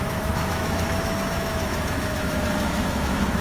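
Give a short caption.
A car engine running at low speed as a car pulls into a parking space and idles.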